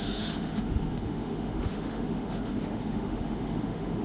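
Marker pen writing on paper: a few short, faint strokes, the first right at the start and more about two to three seconds in, over a low steady hum.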